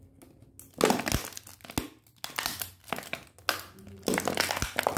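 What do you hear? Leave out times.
Plastic drink bottle crinkling and crackling as it is gripped and squeezed in the hand, in two stretches.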